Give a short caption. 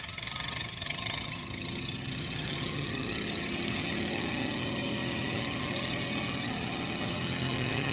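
Quad bike (ATV) engine running under the rider as it is ridden along a dirt track.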